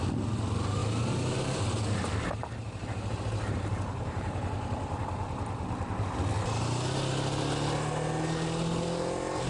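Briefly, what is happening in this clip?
Motorcycle engine under way, heard from the rider's seat.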